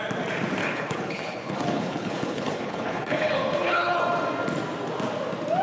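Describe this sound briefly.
Live sound of a basketball game on a gym court: the ball bouncing on the hardwood floor amid players' shouts and calls.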